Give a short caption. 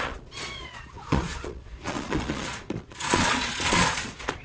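Kittens mewing in thin, high-pitched cries, mixed with bursts of scratching and rustling as they claw at and climb the playpen's mesh and fabric sides.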